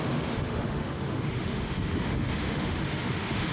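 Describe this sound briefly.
Heavy hurricane swell breaking against a concrete seawall: a continuous, dense rush of crashing surf and spray, with wind buffeting the microphone.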